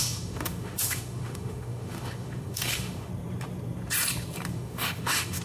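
Close-up eating of boiled crawfish: irregular wet sucking and smacking at the lips with small crackles of cracked shell, loudest about half a second and just over half a second in.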